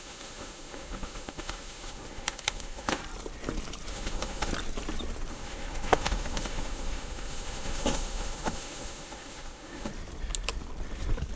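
Mountain bike rattling over rocks and roots: many sharp knocks and clatters from tyres and bike hitting rock, over a steady low wind rumble on the camera's microphone. It gets louder from about three and a half seconds in.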